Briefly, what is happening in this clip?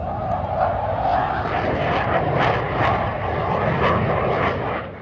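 Jet aircraft of an aerobatic display flying overhead, their engine noise rising and falling as they manoeuvre.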